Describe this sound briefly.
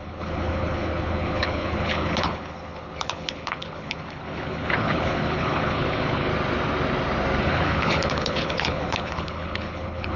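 Car tyre pressing down on two plastic toy Formula 1 cars, with clusters of sharp cracks and snaps as the plastic bodies give way, over a car engine idling.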